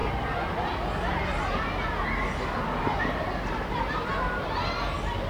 Centre International de Valbonne, Sophia Antipolis, France - Children playing in nearby school
You can hear children playing in a nearby school, birdcall, footsteps, the drone of an aeroplane, and cars.
Recorded on a staircase in the Centre International de Valbonne.
Recorded with a ZOOM H1